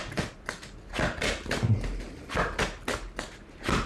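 A deck of oracle cards being shuffled by hand: a string of short card-on-card slaps and flicks in uneven spurts, with brief pauses between them.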